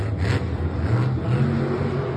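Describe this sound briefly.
Monster trucks' supercharged V8 engines revving hard over and over, the pitch rising and falling.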